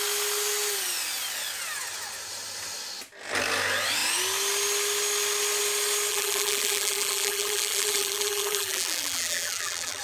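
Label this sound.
saw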